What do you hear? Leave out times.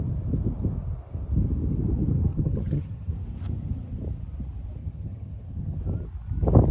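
Wind buffeting the microphone.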